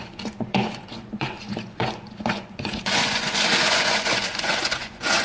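A metal utensil tapping and scraping against a ceramic bowl as a wet marinade is stirred, a few sharp clinks about half a second apart. From about three seconds in, a plastic bag rustles and crinkles as it is opened around a raw steak.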